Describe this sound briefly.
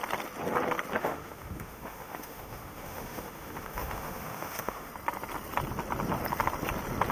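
Mountain bike riding down a rocky forest trail: tyres rolling and crunching over dirt and stones, with the bike rattling and knocking over bumps.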